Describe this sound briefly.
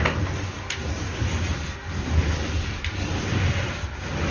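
Paint roller on an extension pole rolling ceiling paint across a plasterboard ceiling.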